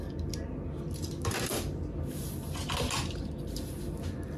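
Small die-cast metal toy cars clicking against each other and the table as they are handled, in two brief clusters of clicks, about one and a half seconds in and again about three seconds in.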